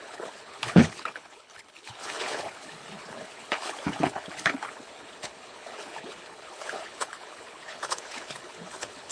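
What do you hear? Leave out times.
Shallow stream water running and trickling, with scattered small splashes and knocks from wading and handling gear in the water.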